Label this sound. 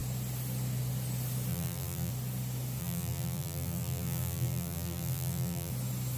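spray gun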